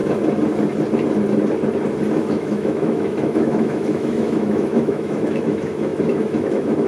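Electric potter's wheel running at a steady speed with a low, continuous hum while wet clay is pulled up under the fingertips into a mug wall.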